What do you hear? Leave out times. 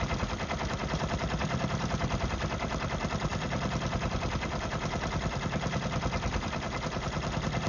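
Brother embroidery machine stitching at speed, its needle bar running a rapid, steady clatter of needle strokes as it sews the satin fill of a rose design.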